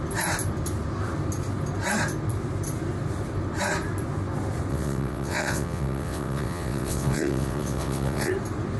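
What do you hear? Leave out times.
A man breathing hard after chained burpees.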